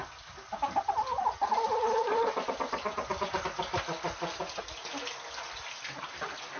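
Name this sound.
chicken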